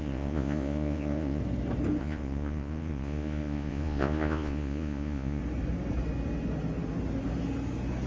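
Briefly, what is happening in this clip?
Hyundai hydraulic excavator's diesel engine running steadily at constant speed while it works, with a couple of short knocks.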